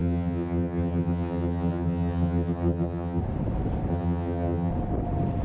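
Steady road and wind noise from a car driving at highway speed, with a faint whine that slides slightly lower in pitch through the middle.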